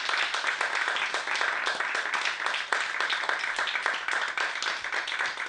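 A small audience applauding: a steady patter of many hands clapping that dies away near the end.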